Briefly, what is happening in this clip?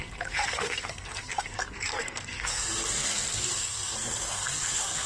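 Wet hands squelching and sloshing pieces of raw snake meat in a steel bowl of water.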